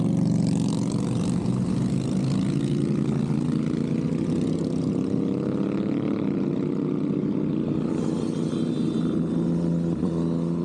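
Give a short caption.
A continuous stream of motorcycles riding past, many engines overlapping. Several rise in pitch one after another as the bikes accelerate by.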